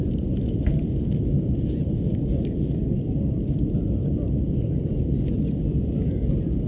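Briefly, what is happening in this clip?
Steady in-flight cabin roar of an Airbus A321-212 heard from a window seat by the wing: the engines and the airflow over the fuselage make an even, deep rumble with no change in level.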